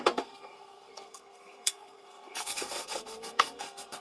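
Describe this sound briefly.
Scattered light knocks and clatter of small objects being picked up and set down on wooden furniture.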